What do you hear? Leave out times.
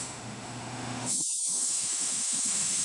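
Paint spray gun hissing in bursts as silver metallic basecoat is sprayed on as a blend coat. There are several short passes.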